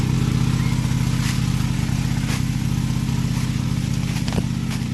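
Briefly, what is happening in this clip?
Honda water pump's small petrol engine running steadily, slowly growing fainter as the listener walks away along the delivery pipe. A few crisp crunches of footsteps land on dry leaf litter.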